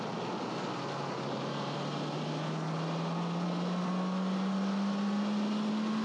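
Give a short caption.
A 2011 Honda Fit's 1.5-litre four-cylinder engine under way, heard from inside the cabin with wind and road noise.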